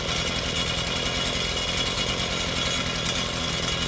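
Earthquake mini tiller's small gas engine running steadily on half choke, freshly cold-started and warming up.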